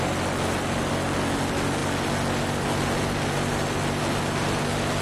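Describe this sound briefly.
Motorcycle engine running steadily at cruising speed, heard from the rider's seat.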